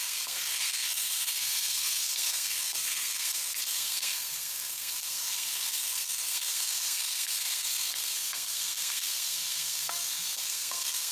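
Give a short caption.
Sliced beef and ginger sizzling in hot oil in a wok, stirred and turned with a wooden spatula: a steady frying hiss with scattered light clicks and scrapes of the spatula against the pan.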